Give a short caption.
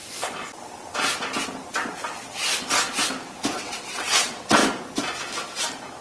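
Paintbrush bristles stroking paint onto a wooden louvered shutter.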